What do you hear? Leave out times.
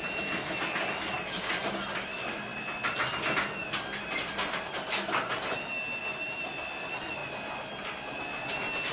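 Chamberlain WD962KEV belt-drive garage door opener running as it closes a sectional garage door. A steady motor-and-drive hum is joined by a high squeal that comes and goes and by occasional clicks and clunks from the moving door.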